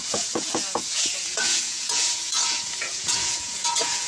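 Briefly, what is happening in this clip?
Metal spatula scraping and knocking against a stainless-steel wok as sliced carrots, bell pepper and meat are sautéed, over a steady sizzle.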